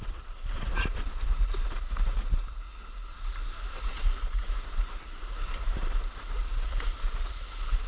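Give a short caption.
Wind buffeting an action camera's microphone with a steady low rumble, over water rushing and splashing around a surfboard moving through small waves, swelling and dipping throughout.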